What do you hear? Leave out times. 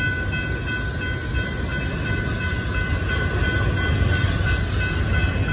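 Double-stack intermodal freight cars rolling steadily past a grade crossing, a continuous heavy rumble of steel wheels on the rails.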